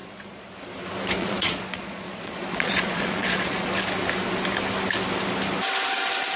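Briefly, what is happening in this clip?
Ratchet wrench and socket clicking irregularly with light metal clinks as the nut holding the outboard's recoil starter is backed off.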